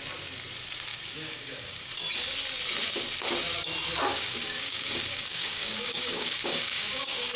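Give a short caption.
Chopped vegetables and soya chunks sizzling in a hot metal kadai.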